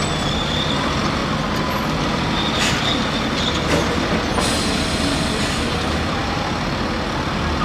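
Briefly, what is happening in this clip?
Volvo articulated dump truck tipping a load of blasted rock.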